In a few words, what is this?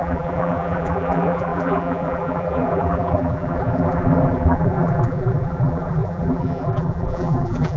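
rumble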